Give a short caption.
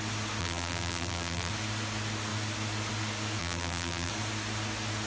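A steady low machine hum with an even hiss over it, constant throughout, from a kitchen where a wok of adobo simmers on a gas burner.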